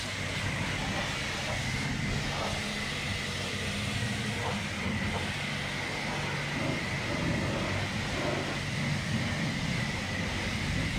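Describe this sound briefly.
Self-serve car wash high-pressure wand spraying water and foam onto a car body: a steady hiss with a constant high-pitched whine running under it.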